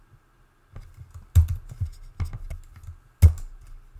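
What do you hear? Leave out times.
Typing on a computer keyboard: irregular runs of keystrokes with short pauses between them, each key a click with a low knock.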